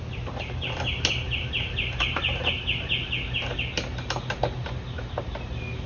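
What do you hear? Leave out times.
Scattered light clicks and taps of the mast-bracket nuts and hardware being tightened by hand.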